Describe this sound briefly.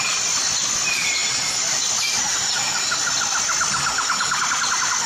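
Outdoor nature ambience: a steady, high, rhythmic insect chirping under scattered short bird calls.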